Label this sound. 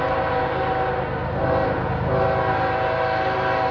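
train horn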